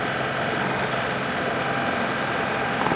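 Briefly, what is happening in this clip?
John Deere 2038R compact tractor's diesel engine running steadily under PTO load, driving a Baumalight 1P24 stump grinder whose cutter wheel is grinding through dirt and leftover ash-stump roots.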